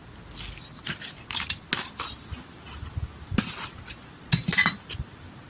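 Metal hand trowel scooping and scraping stony garden soil into a plastic plant pot: a series of short gritty scrapes, crunches and clinks, the loudest a sharp clink about four and a half seconds in.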